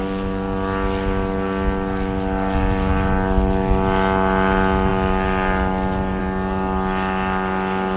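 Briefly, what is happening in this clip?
Engine of a propeller-driven RC tow plane running at a steady, constant pitch.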